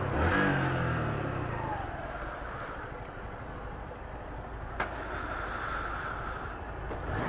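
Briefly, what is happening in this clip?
Honda CG 150 Fan's single-cylinder four-stroke engine pulling through the gears, its pitch rising in repeated climbs.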